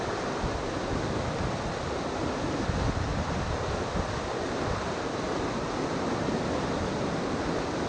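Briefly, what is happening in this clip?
Whitewater rapids rushing steadily down a river drop, with low gusts of wind buffeting the microphone.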